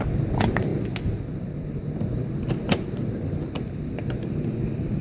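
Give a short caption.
A Filterpen straw filter being screwed onto a thin plastic water bottle: scattered small plastic clicks and crinkles over a low, steady rumble.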